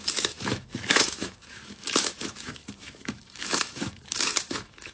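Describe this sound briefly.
Slime pressed, squeezed and poked by hand: a run of sticky crackles and sharp pops as air trapped in the slime bursts.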